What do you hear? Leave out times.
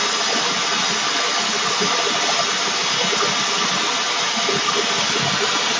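Air-acetylene brazing torch flame burning steadily against a copper refrigerant line joint, an even rush of noise that holds at one level throughout.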